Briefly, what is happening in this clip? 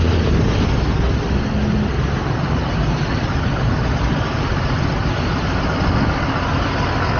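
Street traffic on wet, slushy pavement: a car passes close by.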